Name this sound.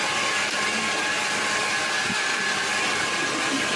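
hair dryer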